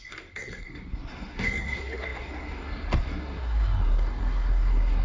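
Camera handling noise as the camera is brought out and swung about: rustling and a few clicks, one sharp click about two and a half seconds in. A steady low rumble follows from about three seconds in.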